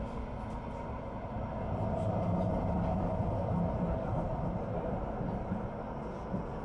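Duewag/Kiepe B80D Stadtbahn light-rail car running on the track: a steady rumble with a faint steady whine. It grows louder for a couple of seconds in the middle and then eases again.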